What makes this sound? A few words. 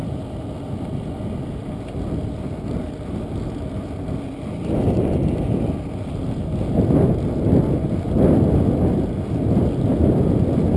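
wind noise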